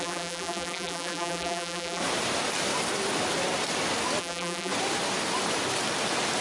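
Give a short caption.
Steady outdoor background hiss.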